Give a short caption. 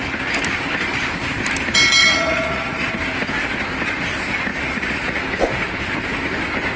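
Steady running of the mobile flash butt rail welding machine's power unit, a constant mechanical drone with a low hum.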